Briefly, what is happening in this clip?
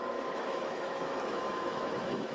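Freight train of new, unpowered Metro-North M8 passenger cars rolling past behind a Union Pacific diesel locomotive: a steady rumble of wheels on rail. A thin, high whine is held steady.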